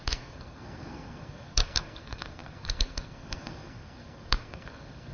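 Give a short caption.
Scattered light clicks and taps in small irregular clusters as the leads of a battery desulfator are fastened onto the terminal posts of a 12-volt lead-acid battery, the terminal nuts turned and fiddled by hand.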